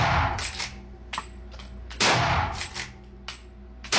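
Three shots from a Strasser RS 14 Tahr straight-pull bolt-action rifle in 7mm Remington Magnum, about two seconds apart, each with a short fading tail. Smaller sharp clicks of the straight-pull bolt being worked come between the shots.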